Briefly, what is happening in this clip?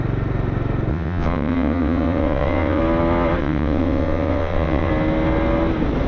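Bajaj Dominar 400's single-cylinder engine pulled hard through the gears.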